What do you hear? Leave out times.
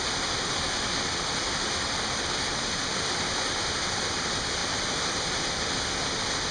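River water pouring steadily over a low dam into churning whitewater below, a constant even rush.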